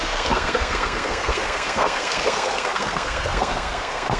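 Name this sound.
stream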